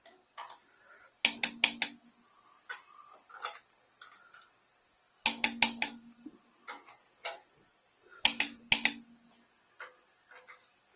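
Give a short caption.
Click-type torque wrench clicking as each head bolt of a Ford 302 V8 reaches its final torque, in a double-click check.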